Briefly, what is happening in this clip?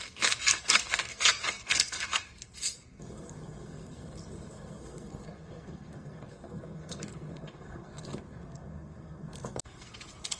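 Kitchen cooking sounds at the stove: runs of light clicks and taps from utensils and ingredients, and between them a steady low bubbling from a saucepan of rice-cake soup boiling.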